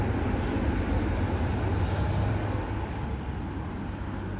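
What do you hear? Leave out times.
Car driving.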